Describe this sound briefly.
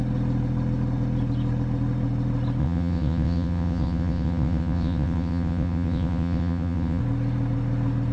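BMW X3 M40i's 3.0-litre turbocharged inline-six idling steadily at the exhaust tips after a cold start, with no revving.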